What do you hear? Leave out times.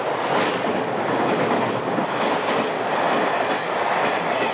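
A long freight train hauled by an electric locomotive runs through close by: a loud rush of steel wheels on rail.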